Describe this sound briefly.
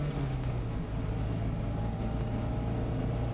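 1978 Alfa Romeo Spider 2000's twin-cam four-cylinder engine heard from inside the cabin on a drive.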